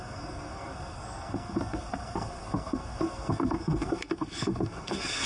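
Goat hooves knocking and clattering on wooden bench planks: after a steady background hum, an irregular run of sharp knocks and thumps sets in a little under one and a half seconds in, then rustling near the end.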